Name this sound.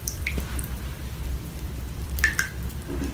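water drip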